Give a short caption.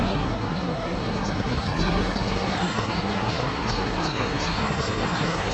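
A small songbird singing rapid, repeated high chirps over a steady outdoor background hiss.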